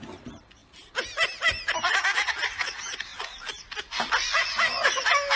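High-pitched laughter that starts about a second in and keeps going in quick repeated bursts.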